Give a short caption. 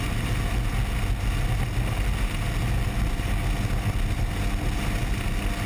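Outboard motor running at speed on a small boat.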